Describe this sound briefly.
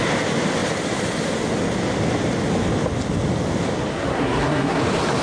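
Ocean surf breaking and washing up a sandy beach.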